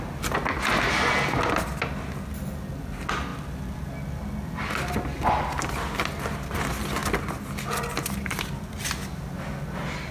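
Sheet of paper rustling and crinkling as it is handled and folded, with a cluster of sharp clicks about half a second in and a single sharp click about three seconds in.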